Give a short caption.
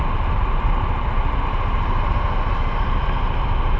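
Riding noise from a motorcycle on a city road: steady engine and road rush.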